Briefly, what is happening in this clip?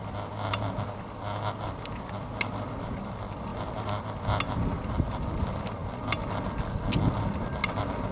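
Bicycle rolling along a paved street.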